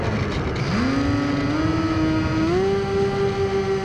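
Electric motor and propeller of a Firebird Stratos RC plane, heard from its onboard camera: a rough rush of air and prop noise, then about a second in a whine that rises in pitch and steps up twice more as the throttle is opened, before holding steady as the plane climbs.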